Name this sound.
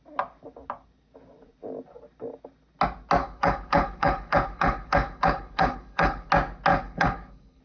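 knife chopping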